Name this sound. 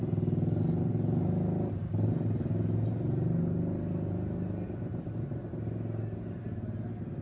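engine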